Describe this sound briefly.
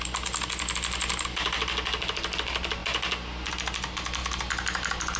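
Fast typing on an Aula Solakaka SK961 mechanical keyboard with clicky switches, as a typing sound test.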